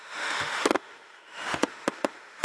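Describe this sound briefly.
Aerial fireworks display: a few scattered bangs over a low steady hum.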